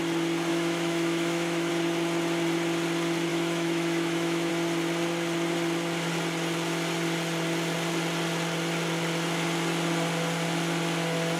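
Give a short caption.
Nutri Ninja personal blender's motor running at full speed, a loud, steady whir at an unchanging pitch, as it blends whole fruit (grapefruit, apple, grapes, blackberries) into juice.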